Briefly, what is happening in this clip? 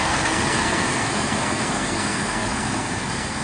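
DB Class 642 Siemens Desiro diesel multiple unit passing close by, its underfloor diesel engines running with a steady drone.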